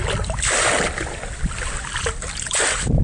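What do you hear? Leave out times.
Water sloshing and splashing as a person wades through shallow muddy floodwater.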